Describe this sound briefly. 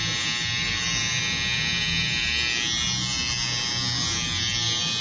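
Cordless T-blade hair trimmer running with a steady buzz, its blade held against a man's lips.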